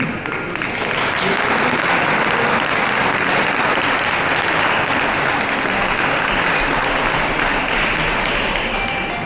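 Audience applauding, swelling about half a second in and dying away near the end.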